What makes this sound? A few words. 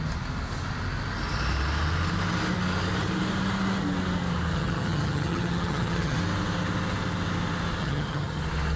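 tractor engine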